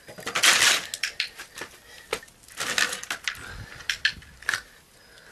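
Crunching and scraping from a puppy nosing and stepping around a cardboard box lid on concrete, with two louder crunchy bursts about half a second in and about two and a half seconds in, and scattered sharp clicks.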